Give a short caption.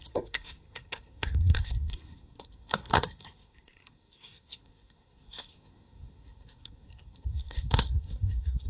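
Sheet-metal contact terminals being pushed and slid into the slots of a 3D-printed plastic adapter housing: scattered scrapes and small clicks of metal on plastic, with a few low bumps from the housing being handled.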